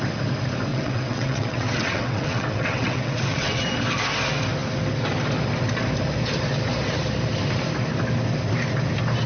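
Omega-profile furring channel roll forming machine running: a steady low mechanical hum from the drive and roller stations as the metal strip feeds through, with a few brief louder noises about one and a half and three and a half seconds in.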